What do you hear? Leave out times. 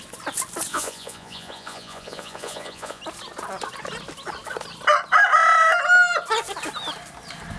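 A flock of young chickens clucking and calling while they peck at feed, with light pecking clicks throughout.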